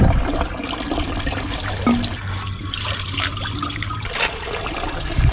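Water trickling from the tap of a village drinking fountain.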